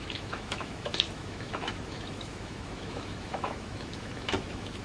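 Slurping and chewing black bean noodles, with scattered light clicks of metal chopsticks against a metal sheet pan.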